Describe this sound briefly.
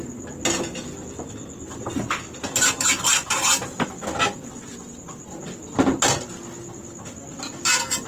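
Metal frying pans and a ladle clinking and clattering on a stovetop as thin pancake-skin batter is cooked, in scattered clusters of knocks. A steady high chirring of crickets runs underneath.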